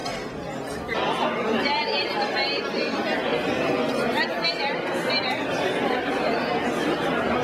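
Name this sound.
crowd chatter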